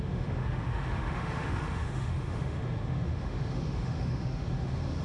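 Car wash tunnel's blower dryers running, heard from inside the car's cabin: a steady deep rumble with a rush of air that swells about one and a half seconds in.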